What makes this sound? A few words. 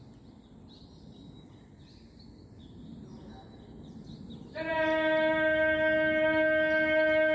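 rifle drill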